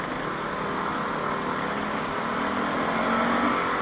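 Yamaha NMAX scooter's single-cylinder engine running under way, with wind and road noise. The engine note rises for a couple of seconds and then drops off about three and a half seconds in.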